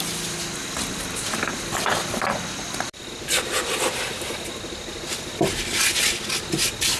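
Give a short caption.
Sharp knocks and taps from hand work, coming in small clusters.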